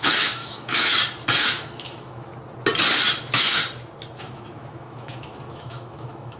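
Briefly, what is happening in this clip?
Stiff wire brush scrubbed back and forth over a glowing-hot steel billet on the anvil, knocking off forge scale.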